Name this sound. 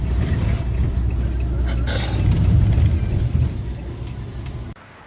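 bus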